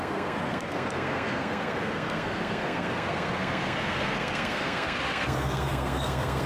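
Steady city traffic noise from the road alongside. About five seconds in, a louder low hum with a regular throb sets in abruptly.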